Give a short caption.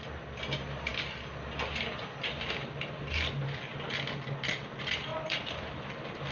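Metal tongs clicking and scraping against a large wok while tossing noodles, in irregular short clicks, over a low steady hum.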